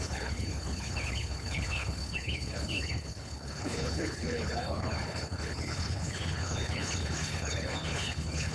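Outdoor ambience: repeated short bird chirps and a steady thin high-pitched tone over a constant low rumble. No mortar launch or blast is heard.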